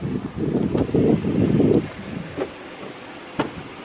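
Wind buffeting the camera microphone in gusts for about two seconds, then dying down to a quieter background broken by a couple of sharp clicks.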